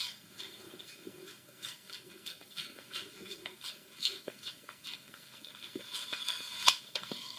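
Labradoodle chewing apple: a run of irregular short crunches and clicks from its jaws, the loudest about six and a half seconds in.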